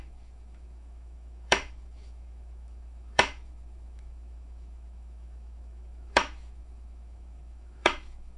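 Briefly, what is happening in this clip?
Chef's knife slicing a ripe, peeled avocado thinly on a wooden cutting board.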